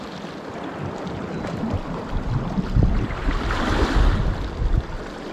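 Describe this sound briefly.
Wind gusting on the microphone over the wash of sea surf on the shore.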